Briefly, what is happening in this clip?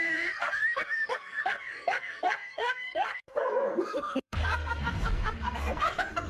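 Hearty laughter in quick, repeated pulses.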